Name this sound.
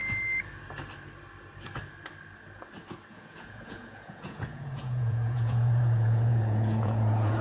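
car engine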